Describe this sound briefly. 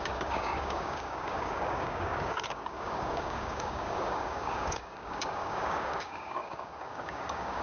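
Plastic dashboard trim being pried loose with a hand tool: scraping and sharp plastic clicks as stubborn clips on the A/C duct and bezel are worked free, over a steady background noise.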